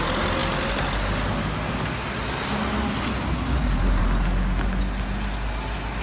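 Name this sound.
road traffic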